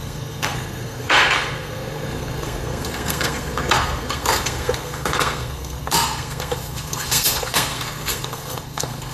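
Pieces of mud crab shell clicking and knocking against each other and the stainless steel pan as they are tossed by hand in flour, in irregular sharp clacks, the loudest about one and a half seconds in. A steady low hum runs underneath.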